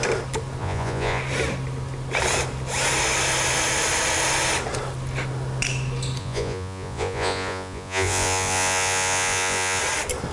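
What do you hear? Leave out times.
Cordless drill-driver running in several bursts, backing out the socket cap screws that hold the exhaust housing on a Super 7R floor edger.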